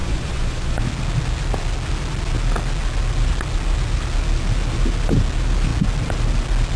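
Underwater ambience: a steady low rumble with about six scattered sharp clicks. The loudest click comes a little past halfway.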